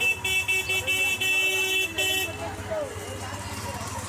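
A vehicle horn sounding a string of short honks for about two seconds, over the hum of street traffic and passing voices.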